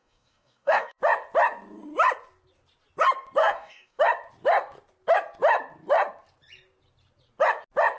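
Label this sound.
dog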